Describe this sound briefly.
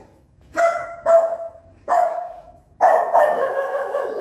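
Small nursing mother dog barking loudly in a run of sharp single barks, with a few longer drawn-out barks among them.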